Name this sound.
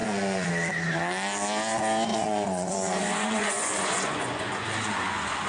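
rally car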